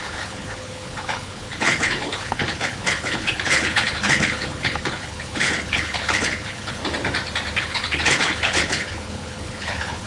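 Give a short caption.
A 9-month-old Boxer dog breathing and sniffing through its nose right at the microphone.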